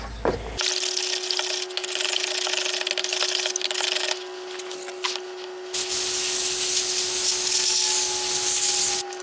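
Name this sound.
compressed air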